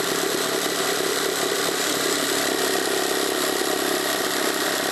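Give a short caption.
Cordless jigsaw (TICHOP TJS-18-B) cutting at full speed through a dense, fairly thick wooden board, a steady saw noise.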